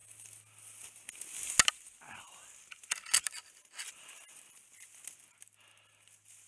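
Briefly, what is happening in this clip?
Dry brush and twigs crackling and scraping against the hunter's clothes and gun as he pushes through snowy brush, with irregular rustling throughout.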